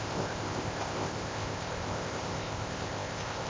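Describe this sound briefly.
Slow-moving vehicles, a column of escort motorcycles around an open military jeep, giving a steady low engine hum under an even outdoor hiss.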